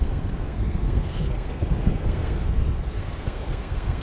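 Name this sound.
wind noise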